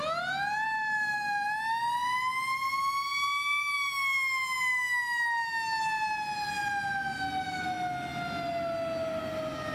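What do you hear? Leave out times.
Fire truck siren with a mechanical-style wind-up: it climbs quickly to a high wail.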